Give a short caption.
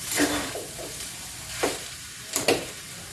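Long metal spatula stirring boiled rice in a metal kadai, giving several short scrapes and taps against the pan, with quiet between them.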